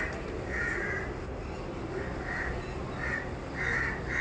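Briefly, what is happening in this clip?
A crow cawing repeatedly, about six short caws.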